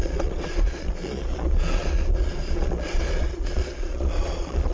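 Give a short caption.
Mountain bike rolling over a loose stone track: tyres crunching on gravel and the bike rattling with many small irregular clicks, over a constant low rumble of wind and vibration on the handlebar-mounted camera's microphone.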